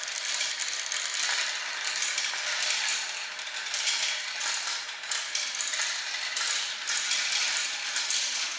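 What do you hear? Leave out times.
A handful of small plastic balls clattering and rolling through a plastic marble run's tubes, tracks and bowls, a dense continuous rattle of many clicks.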